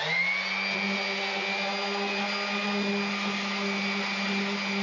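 Electric random orbital sander starting up, its whine rising to speed within about half a second, then running steadily as it sands the wooden hull planking.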